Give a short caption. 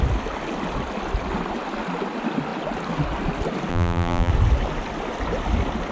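A small river flowing with a steady rushing babble.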